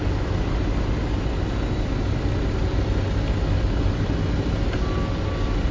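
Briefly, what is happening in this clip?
Heavy diesel engine of an asphalt paver running steadily.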